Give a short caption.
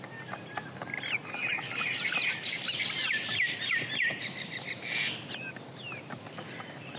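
Young chickens peeping as they peck and feed with a hen.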